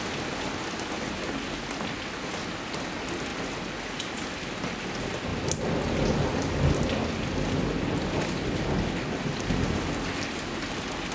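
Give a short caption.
Heavy rain falling steadily, with scattered sharp drop hits.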